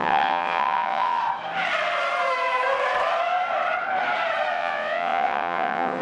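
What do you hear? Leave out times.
Car drifting: the engine revs rise and fall at high rpm over screeching tyres.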